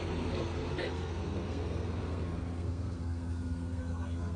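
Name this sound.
engine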